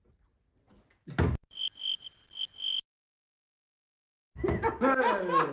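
A plastic bottle part-filled with liquid lands on a table with a single sharp knock. It is followed by a high pulsing beep that cuts off abruptly, then voices calling out.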